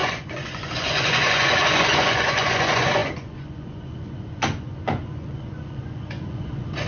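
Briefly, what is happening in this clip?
Wood lathe running while a gouge cuts into a spinning walnut bowl blank.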